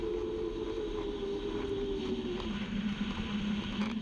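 Can-Am Maverick X3 side-by-side's three-cylinder engine running under load across dirt, its pitch dropping about two and a half seconds in as it eases off. The machine is brand new and is being driven fairly gently while it breaks in.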